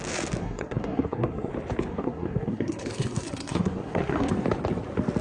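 Many New Year's fireworks going off at once: a dense, continuous stream of bangs and crackling pops with no pause.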